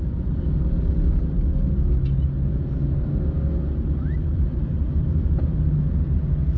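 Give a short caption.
Road noise inside a moving car's cabin: a steady low rumble of engine and tyres on the road.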